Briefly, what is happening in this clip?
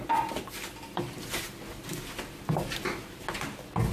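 A utensil stirring thick soup in a stainless steel pot.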